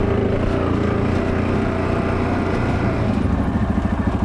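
ATV engine running while riding, its steady hum changing about three seconds in to a slower, evenly pulsing beat as it comes down to idle.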